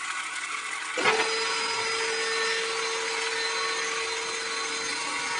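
Small hobby DC motor on a homemade toy drilling rig running. It picks up about a second in and then holds a steady whine.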